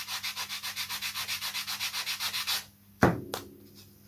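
A small piece of wood being rubbed on a hand sanding block in quick, even back-and-forth strokes for about three seconds, shaping a thicker piece of wood to carry the rudder hinge. Then two sharp knocks.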